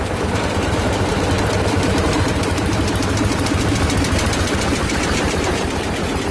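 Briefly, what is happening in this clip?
Single-cylinder tractor engines chugging past in a line, among them a Lanz Bulldog's two-stroke hot-bulb engine with its rapid, even exhaust beats.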